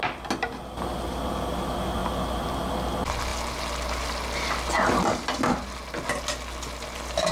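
Duck soup bubbling in a metal pot, with a ladle clinking a couple of times under half a second in. From about four and a half seconds in, sharp snips of kitchen scissors cutting duck meat in the leftover broth, over its bubbling.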